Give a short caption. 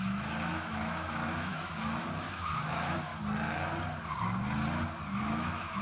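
Pickup truck doing a burnout in circles: the engine is held at high revs, its pitch rising and falling over and over, while the rear tyres squeal continuously on the pavement as they spin.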